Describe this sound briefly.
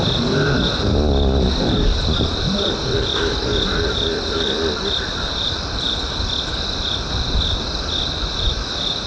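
Night chorus of crickets: a steady, high pulsing trill.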